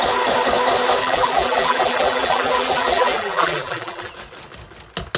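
Handheld stick (immersion) blender running in a container of soap batter, mixing the colorant in. It shuts off about two-thirds of the way through, and a few sharp knocks follow near the end.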